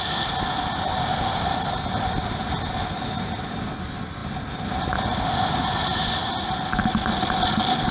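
115 hp outboard motor running steadily as the boat planes at speed, with wind and water rushing past. A quick run of knocks about six and a half seconds in.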